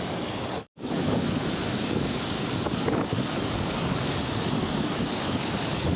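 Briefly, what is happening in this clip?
Heavy flow of water rushing out through the opened spillway gates of Somasila Dam, a loud steady rush.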